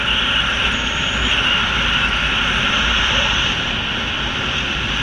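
Steady rush of wind over a skydiver's camera in flight, a constant hiss with a heavy low rumble of wind buffeting the microphone.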